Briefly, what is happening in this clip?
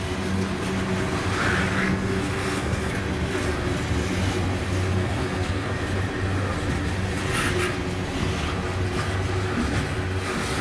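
Loaded coal hopper cars of a freight train rolling past close by, a steady rumble of steel wheels on rail.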